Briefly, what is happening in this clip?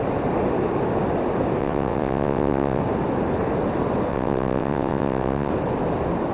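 Flooded river rushing steadily, a constant full water noise from the high, fast current.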